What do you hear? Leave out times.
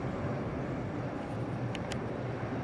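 New York City subway train of R142 cars pulling out of an elevated station and running past.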